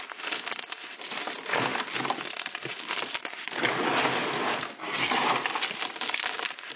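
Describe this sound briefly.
Crunchy pink-dyed gym chalk crushed and crumbled in bare hands: a dense, continuous crackling crunch, with broken pieces pattering back onto the chalk pile. It comes in uneven squeezes, louder in a few stretches.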